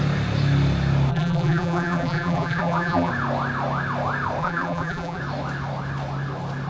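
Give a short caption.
Emergency-vehicle siren on a yelp setting.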